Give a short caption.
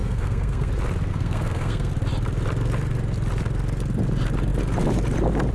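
Motorcycle engine running steadily while riding over a rough, stony off-road track, with scattered knocks and rattles from the bike bouncing over the rocks.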